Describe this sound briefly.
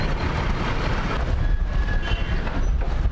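Boeing 787-10 jet engines at low taxi power: a steady low rumble.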